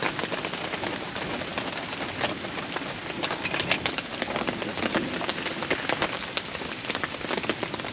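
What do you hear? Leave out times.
Steady rain pattering on a surface, a dense hiss thick with sharp individual drop hits.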